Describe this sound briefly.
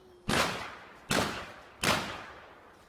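Shotgun fire during a practical shooting stage.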